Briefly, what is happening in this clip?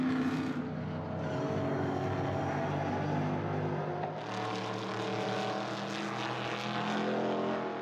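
V8 touring race cars at full throttle, the engine note climbing through the gears with short dips at each upshift.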